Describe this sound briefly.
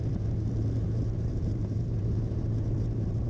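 Motorcycle engine running at road speed, heard from on the bike over a steady rush of wind.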